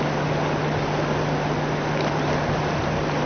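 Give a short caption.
Fast-flowing river water rushing steadily through a shallow riffle, with a faint steady low hum beneath it.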